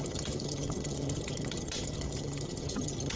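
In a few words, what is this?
crackle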